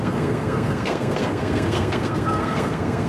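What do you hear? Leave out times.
Silver Speed miniature diesel train running along its track: a steady rumble of engine and wheels with scattered clicks from the rails and a thin high squeal that comes and goes.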